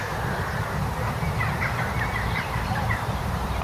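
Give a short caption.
Several wild birds chirping and singing over a low steady rumble.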